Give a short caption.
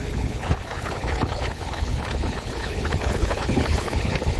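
Wind buffeting the microphone over the steady rumble of a moving passenger train.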